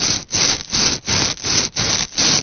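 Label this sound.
fruit net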